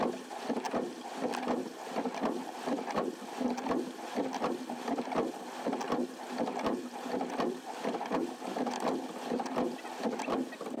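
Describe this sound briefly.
Dense, rapid clatter of choppy water slapping against the bow of a rowing shell as it moves through the water.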